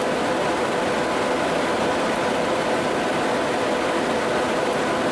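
Sun E10000 cooling fan trays running at full speed during power-up: a loud, steady rushing hum with a few steady tones in it, before the fans are throttled back.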